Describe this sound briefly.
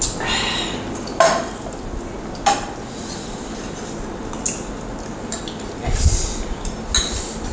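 Forks and spoons clinking and scraping against plates and glassware at a meal, with scattered sharp clinks.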